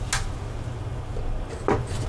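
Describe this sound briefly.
Clicks of a barrel power plug being handled and pushed into the DC power jack of a Terasic DE10-Nano board.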